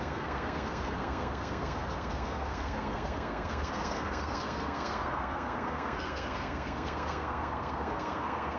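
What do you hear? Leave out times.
Freight train cars, empty centerbeam flatcars nearest, rolling past: a steady, loud rumble of steel wheels on the rails, with light rattling.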